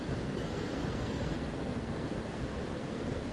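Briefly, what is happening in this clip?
Steady rushing noise of a muddy mountain river in flood, heavy with sediment and woody debris, loud and even, strongest in the low range.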